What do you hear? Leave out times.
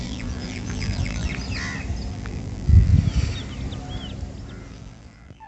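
Birds chirping and calling outdoors, with a few low thumps on the microphone and a faint steady hum underneath.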